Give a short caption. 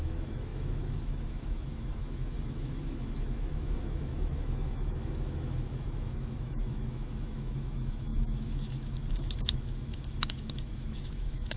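Low road and engine rumble inside a moving car, picked up by a dashcam.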